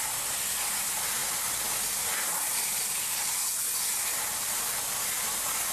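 Steady hiss of a water spray rinsing cleaner and loosened bug residue off a car's front bumper.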